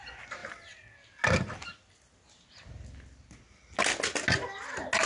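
Sharp cracking and knocking impacts: one about one and a half seconds in, then a quick cluster of several near the end.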